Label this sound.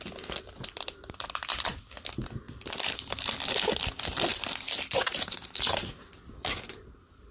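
card pack wrapper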